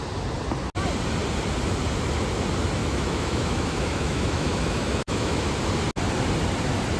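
Steady rushing roar of a waterfall, an even hiss of falling water, cut off for an instant four times.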